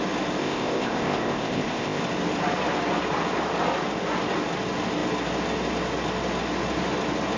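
Large vertical band saw running: a steady whirring hiss from the moving blade and its wheels, swelling slightly for a moment near the middle.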